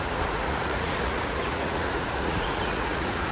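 Steady rush of river water from a nearby waterfall, an even noise with no distinct events.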